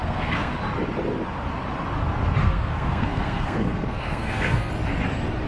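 Freight train of autorack cars rolling past, a steady rumble of wheels on rail with a few short sharper sounds, mixed with road traffic driving by in front.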